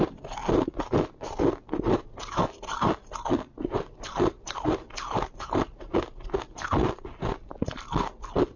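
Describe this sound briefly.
White crushed ice being bitten and chewed close to a lapel microphone.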